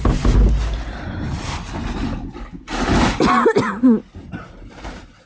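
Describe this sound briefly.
Plastic feed sack rustling as chopped grass is shaken out of it.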